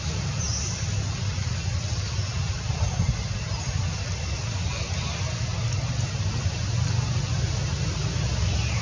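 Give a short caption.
Steady low rumble with a couple of faint, short high-pitched squeaks from a young macaque.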